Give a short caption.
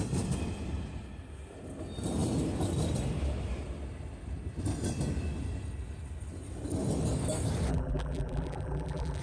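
Autorack cars of a freight train rolling past close by.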